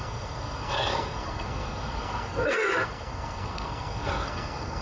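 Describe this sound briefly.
A person coughing repeatedly.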